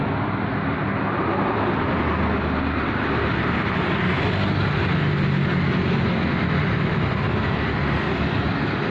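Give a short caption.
Road traffic of cars and motorcycles passing one after another, engine notes coming and going without a break.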